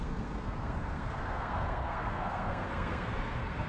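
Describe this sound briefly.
Wind buffeting the microphone of a camera on a moving bicycle, a steady low rumble mixed with road and tyre hiss.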